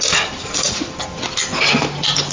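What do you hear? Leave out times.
Close eating sounds: wet chewing and lip smacking over boneless chicken feet.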